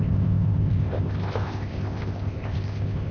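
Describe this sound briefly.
Steady low rumble of wind buffeting the microphone over small sea waves washing in the shallows.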